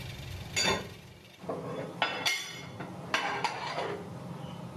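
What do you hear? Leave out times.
Metal press moulds clinking and knocking as they are handled, a series of sharp strikes over a steady machine hum, with a louder stretch of rushing noise later on.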